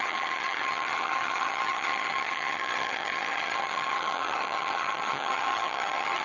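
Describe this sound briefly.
Heat gun running steadily, blowing hot air across wet epoxy resin: a constant rush of air with a steady whine from its motor, swelling a little now and then as it is moved over the pour.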